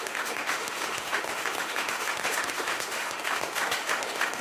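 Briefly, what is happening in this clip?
A small group of people applauding together, many hands clapping steadily in a standing ovation.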